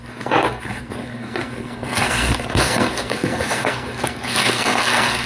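A pocket knife slitting packing tape on a cardboard shipping box, then the cardboard flaps being pulled open: a sharp knock at the start, scattered clicks, and scraping and rustling of cardboard and plastic that grows busier toward the end.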